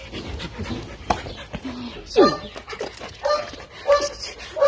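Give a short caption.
Dogs whining and panting.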